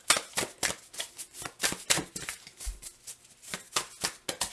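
Tarot cards being shuffled by hand: a run of irregular, quick card snaps and taps.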